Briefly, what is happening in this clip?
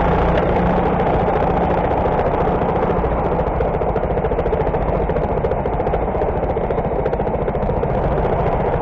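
Go-kart engine running loud and close, heard from onboard the kart as it drives the track.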